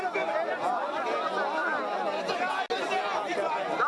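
A large crowd of men talking over one another, many voices at once with no single speaker standing out. The sound drops out for an instant about three seconds in.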